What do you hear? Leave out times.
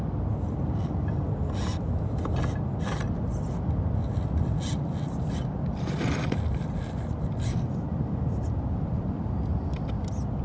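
Axial SCX24 micro RC rock crawler working slowly over broken clay roof tiles: irregular scraping and clicking of its tyres and chassis on the tile, over a steady low hum.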